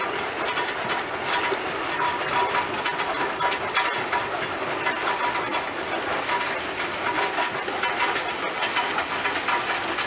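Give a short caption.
Rock crushing plant running: a steady mechanical din from the crushers and conveyors, with a constant crackle of stone rattling through, and a thin steady tone underneath.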